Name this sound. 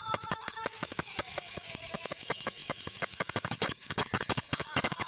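hand bell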